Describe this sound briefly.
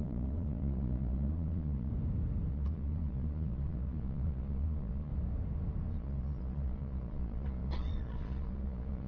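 Steady low rumble in the cabin of an Airbus A321 taxiing on the ground: engine noise at taxi power mixed with the wheels rolling over the pavement.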